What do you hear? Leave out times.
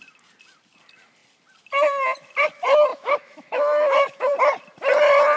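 A beagle baying.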